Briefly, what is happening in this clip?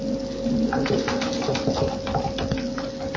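Rat running in a 33 cm Trixie plastic exercise wheel: quick, irregular ticking and pattering of its feet on the turning wheel, over a faint steady hum.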